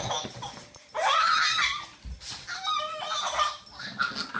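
A baby's excited squeals and laughter mixed with a small dog's whines as they tussle over a dog bed, with a long high squeal about a second in and another with a jumpy pitch around three seconds.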